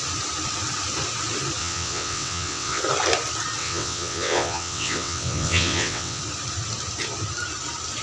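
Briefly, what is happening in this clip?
Spoon stirring a thin coconut-milk gravy in a clay pot: soft liquid sloshing with a few light scrapes of the spoon against the pot, over a steady faint hiss.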